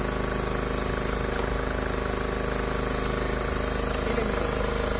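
Fishing boat's engine idling: a steady, even drone that holds its pitch throughout.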